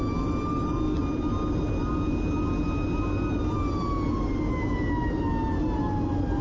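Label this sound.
siren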